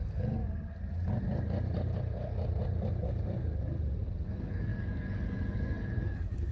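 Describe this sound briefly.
ATV engines running and revving, the pitch rising and falling with the throttle.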